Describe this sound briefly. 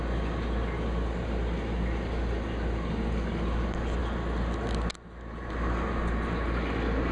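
Steady hum and rush of a running reef aquarium's pumps and water flow, with a strong low hum underneath.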